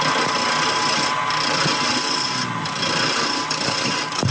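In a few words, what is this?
wood lathe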